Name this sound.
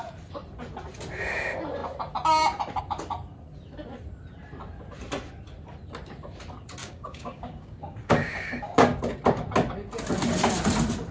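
rooster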